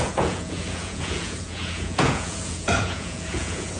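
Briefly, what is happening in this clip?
Household handling sounds.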